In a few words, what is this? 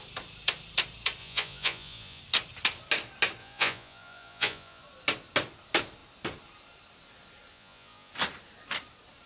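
machete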